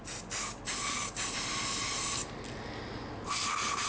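Aerosol hairspray can spraying: a couple of short puffs, then two longer hisses of about one and a half seconds each with a short pause between. It is sprayed as a stand-in glue for fitting a new motorcycle handlebar grip.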